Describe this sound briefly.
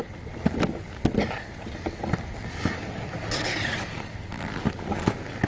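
Inline skate wheels rolling on concrete.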